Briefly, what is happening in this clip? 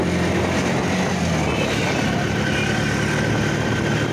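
Motorcycle engine running steadily, heard from on the moving bike over constant traffic and road noise.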